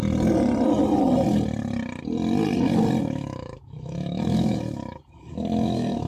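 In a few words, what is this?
lion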